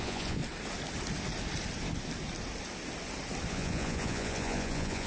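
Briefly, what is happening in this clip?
Small waves washing in on a shallow beach, with wind buffeting the microphone and adding a low rumble.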